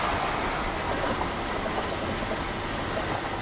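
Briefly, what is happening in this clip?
Steady road and wind noise heard from inside a vehicle cruising at freeway speed, an even rush with no engine note standing out.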